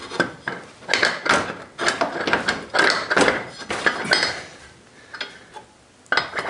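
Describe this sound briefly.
Aluminium secondary clutch sheaves of an ATV's CVT clinking, scraping and rubbing against the shaft and helix as they are worked into place by hand, in irregular bursts.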